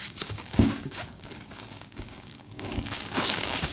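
Cellophane shrink-wrap being torn and crinkled off a boxed tarot deck: irregular rustles and sharp crackles, busiest near the end.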